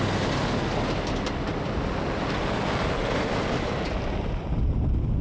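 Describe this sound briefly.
Wind buffeting the microphone in open country: a rushing noise with a low rumble that swells and eases.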